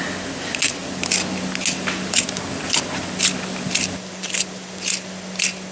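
A run of about ten short, sharp clicks, roughly two a second, against near silence.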